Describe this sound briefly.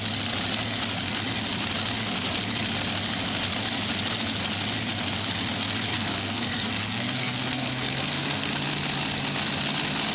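Supercharged engine of an Unlimited-class pulling tractor idling very loudly right beside the microphone, held steady before the pull.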